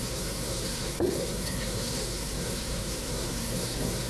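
Steady hiss and low hum of a microphone and amplification system at a speaker's lectern, with a single brief thump about a second in.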